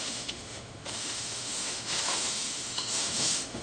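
Hands rubbing and smoothing a paper-backed iron-on adhesive sheet flat over fabric: a soft, papery rubbing that picks up about a second in.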